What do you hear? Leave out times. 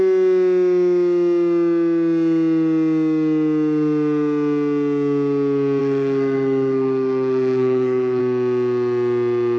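STL-10 electromechanical tsunami siren sounding its short alert in a weekly test. It winds up.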